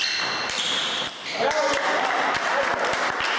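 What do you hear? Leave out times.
Table tennis rally: the celluloid ball clicks off the rubber bats and bounces on the table in quick succession, with sneakers squeaking on the parquet floor.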